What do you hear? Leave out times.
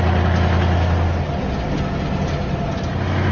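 MAN KAT1 off-road truck's engine running while driving, heard from inside the cab.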